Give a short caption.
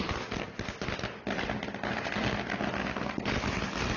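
Firecrackers going off in a rapid, unbroken run of sharp cracks that starts suddenly.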